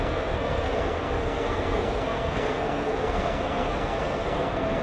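Loud, steady running noise inside a Soviet-built metro car moving through a tunnel: a low rumble of wheels on rail with a droning tone from the running gear.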